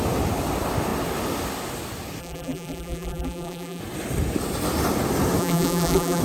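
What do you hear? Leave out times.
Ocean surf breaking on the beach, swelling louder a few times as waves come in, with wind buffeting the microphone.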